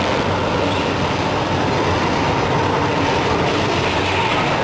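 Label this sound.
coating machine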